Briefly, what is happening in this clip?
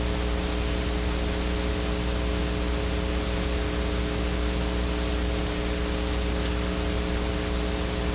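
Steady electrical mains hum on the barn owl nest camera's audio.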